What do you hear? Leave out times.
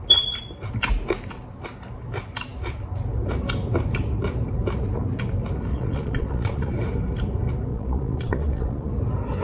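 Close-up chewing of rice and fish eaten by hand, with crunchy bites of raw Thai eggplant and many wet mouth clicks and smacks.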